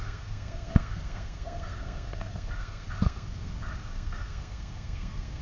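Crows cawing, a series of short calls repeated about every half second, with two sharp knocks about one and three seconds in.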